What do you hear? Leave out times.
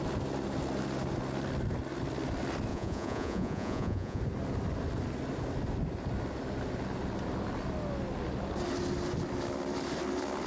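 Helibras AS350 Esquilo police helicopter running at close range: a steady rotor and turbine din with a high turbine whine that climbs slowly in pitch as it powers up to lift off.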